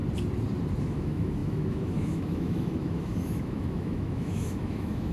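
Steady low background rumble with a few faint light ticks scattered through it.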